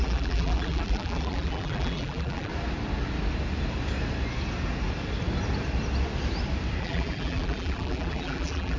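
Steady low rumble and background noise of a passenger train rolling away into the distance, with a few faint high chirps over it.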